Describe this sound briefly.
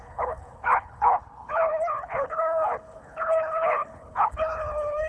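Beagles baying on a rabbit's track, a string of short chopped barks mixed with longer drawn-out bawls, some overlapping; the last few cries are longer and held.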